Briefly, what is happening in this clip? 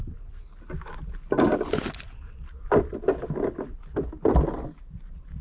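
Farm animals bleating several times in short calls.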